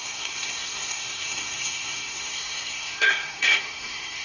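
Chopped onions and garlic sizzling in hot coconut oil in a kadai, just added, a crackling hiss that slowly dies down. Two loud metallic clanks come a little after three seconds in.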